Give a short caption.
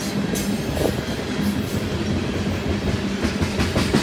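Loaded coal train's gondola cars rolling past.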